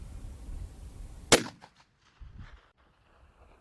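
A single shot from a muzzle-braked .45-70 Government rifle, sharp and sudden about one and a half seconds in, with a short fading tail after it.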